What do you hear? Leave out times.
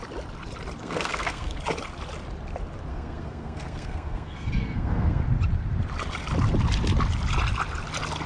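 Water sloshing and splashing against a kayak's hull over a low steady hum, with scattered knocks and clicks.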